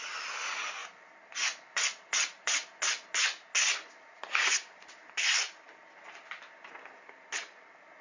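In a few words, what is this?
knife cutting paper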